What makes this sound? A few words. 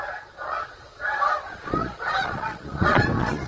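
goose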